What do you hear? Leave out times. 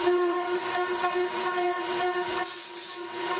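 CNC router spindle milling an aluminum plate with a small end mill: a steady, high-pitched cutting whine with overtones that wavers in a regular pulse as the cutter moves.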